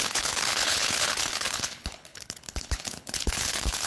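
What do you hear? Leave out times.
A 500-gram Cutting Edge Fireworks 'Amazing' fountain firework spraying sparks, with a continuous hiss and dense crackling.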